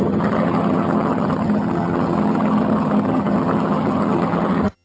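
Electric motors and propellers of a small RC aircraft buzzing steadily, heard from the camera on board, cutting off suddenly near the end.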